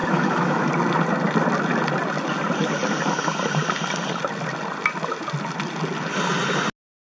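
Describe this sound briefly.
Steady underwater rush of water and bubbles, heard underwater.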